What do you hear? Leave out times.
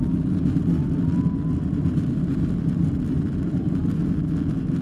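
Cabin noise of a Boeing 737 at takeoff thrust: a loud, steady, deep jet roar heard from inside the cabin through the takeoff run and initial climb.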